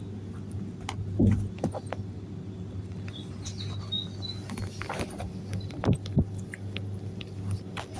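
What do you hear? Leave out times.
Baby Mini Lop rabbits pushing against a phone held close.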